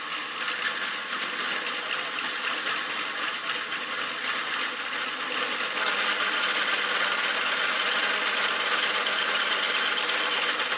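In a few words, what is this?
drill press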